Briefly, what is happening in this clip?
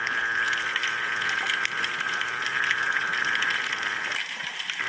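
Underwater noise picked up by a GoPro camera in its housing on the bottom beside a pier piling: a steady crackling hiss with a wavering high whine.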